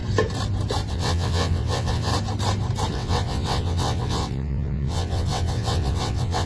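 White radish (mooli) being grated by hand on a flat metal grater: a quick run of rasping scrapes, about three or four strokes a second, with a brief pause about four and a half seconds in.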